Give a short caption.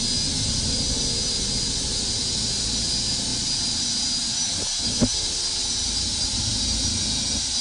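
Flexible-shaft drain-cleaning machine running steadily, its motor spinning the cable down a clogged urinal drain to clear the blockage.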